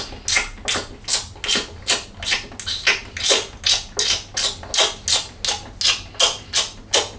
Sound effects > Human sounds and actions
Alien - Cheer 12 (Mouth sounds)
Rode, FR-AV2, individual, applause, Tascam, solo-crowd, weird, XY, experimental, person, indoor, single, alternate, NT5, Alien, original